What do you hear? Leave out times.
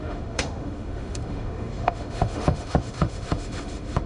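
A few light clinks.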